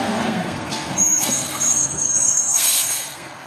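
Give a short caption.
Rear-loading garbage truck driving past.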